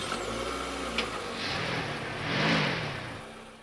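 Car engine accelerating as the car drives off, swelling to its loudest a little before three seconds in and then fading away near the end.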